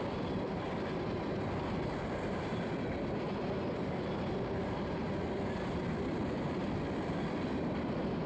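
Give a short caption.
Steel-wheeled covered hopper cars of a freight train rolling past at close range: a loud, steady rolling noise of wheels on rail, with faint clicks scattered through it.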